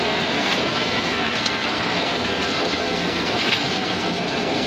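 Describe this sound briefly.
JBS40 trailer-mounted concrete mixer pump running at work: a loud, steady mechanical clatter of the machine.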